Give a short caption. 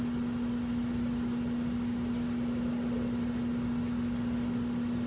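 A steady low hum.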